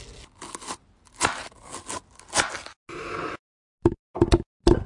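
A metal spoon scraping and crunching the seeds and pith out of a halved bitter melon, then several short knocks as chunks of melon drop into a clear plastic food-chopper bowl.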